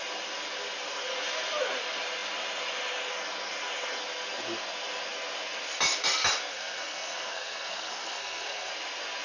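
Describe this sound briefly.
Hoover DYN 8144 D front-loading washing machine running its cotton 60 °C wash with the drum turning the laundry: a steady hiss.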